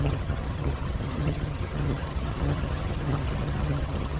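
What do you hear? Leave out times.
Heavy rain pelting a car's windshield and roof, heard from inside the moving car over a steady low rumble from the car.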